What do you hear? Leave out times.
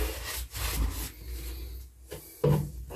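Hands wiping and handling a chainsaw's plastic housing with a rag on a wooden bench: rubbing and scuffing.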